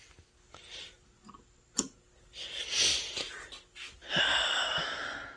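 A man breathing close to the microphone: two long, breathy exhales like sighs, about two and a half and four and a half seconds in, with a single sharp click just before the first.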